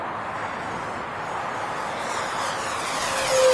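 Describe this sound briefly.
Electric RC warbird, a FlightLine Ta 152H on a 4S battery, making a low fast pass.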